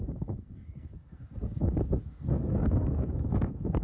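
Strong wind buffeting a phone's microphone in gusts, a loud low rumble that swells about halfway through.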